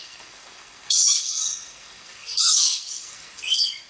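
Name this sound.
parrot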